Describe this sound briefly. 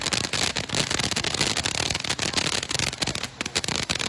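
Black Cat 'Close Encounters' firework fountain spraying sparks.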